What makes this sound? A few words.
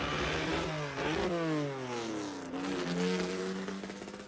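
race car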